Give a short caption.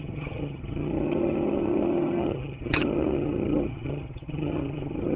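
Enduro motorcycle engine running at low, even revs off the throttle for the first stretch.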